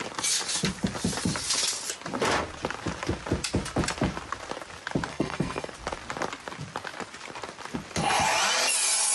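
Knocks and scrapes as a tongue-and-groove wood paneling board is handled and lined up on a miter saw. Near the end the miter saw runs and cuts through the board for about two seconds, then stops suddenly.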